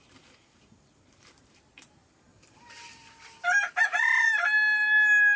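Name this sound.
rooster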